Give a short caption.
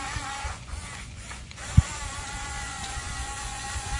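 Small electric drive motors of an RC toy bulldozer whining as it tracks forward pushing dirt.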